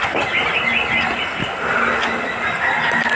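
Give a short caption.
Boiled potatoes being mashed by hand in a steel bowl, quietly: a few soft knocks of the hand against the bowl.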